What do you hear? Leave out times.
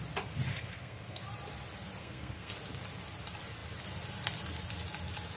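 Crushed garlic cloves sizzling in hot oil in a non-stick kadhai as they brown for the tempering, with a steel ladle stirring them and clicking against the pan now and then.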